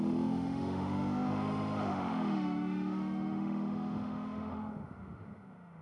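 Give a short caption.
Straight-piped 2001 Jaguar XJ8's 3.2-litre V8, exhaust open from the manifold, accelerating away with its note rising.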